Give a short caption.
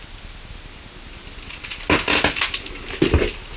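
Footsteps crunching and knocking on a debris-strewn floor.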